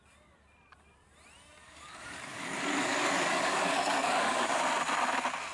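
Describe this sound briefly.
Four electric motors and propellers of an RC C-130 Hercules model throttling up for the takeoff run.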